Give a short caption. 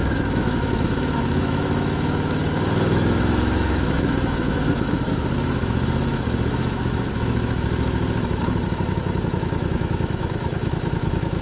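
BMW F900R's parallel-twin engine and exhaust running at low revs on the move.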